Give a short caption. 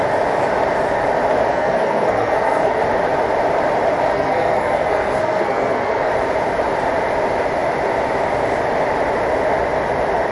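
Alstom AS-14 metro train running at speed through a tunnel, heard from inside the car: a loud, steady rolling rumble of wheels on rail, with no pauses.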